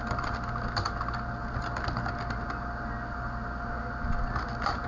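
Typing on a computer keyboard: a few scattered keystrokes over a steady background hum.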